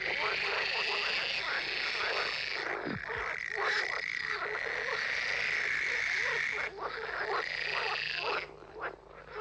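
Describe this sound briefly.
A chorus of male water frogs calling, overlapping runs of rapid pulsing croaks with only brief lulls. Each male calls by blowing up the paired vocal sacs at the corners of its mouth, advertising to females in the spring breeding season.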